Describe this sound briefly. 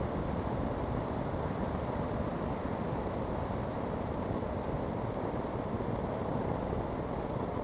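Motorcycle being ridden, its engine running under a steady rush of road and wind noise.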